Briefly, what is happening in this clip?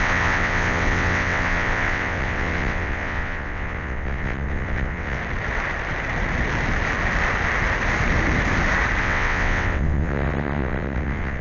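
Air rushing over the onboard camera microphone of an RC glider in flight.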